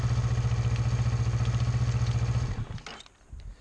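Kawasaki Versys 650's parallel-twin engine idling steadily, then stopping nearly three seconds in and dying away. A few light clicks follow.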